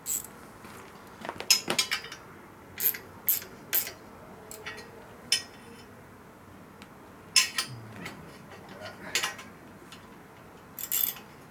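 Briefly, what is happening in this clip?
Hand tools and small steel parts clinking and tapping against a motorcycle's metal hardware as a nut is worked by hand: irregular sharp clicks.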